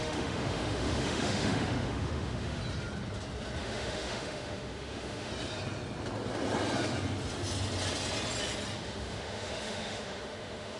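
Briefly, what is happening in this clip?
Double-stack intermodal freight train passing close by: steel wheels rumbling and clacking over the rail joints. The noise swells and eases several times as the well cars go past.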